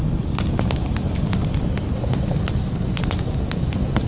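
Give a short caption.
Wood fire burning in a fireplace: a low steady hiss and rumble of the flames.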